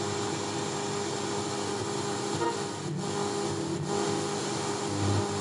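Panasonic RX-CS710 radio-cassette recorder's speaker hissing with static as its tuning dial is turned between stations, with faint wavering tones of passing signals under the hiss. A sharp pop about five and a half seconds in.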